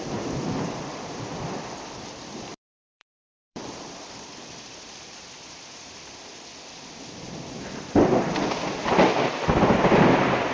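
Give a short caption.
Heavy rain falling steadily in a thunderstorm.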